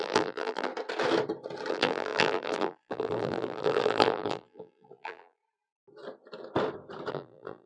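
Clear plastic blister trays crackling and clicking as they are handled and pulled apart. The crackle is dense for about five seconds, then thins to scattered clicks and taps.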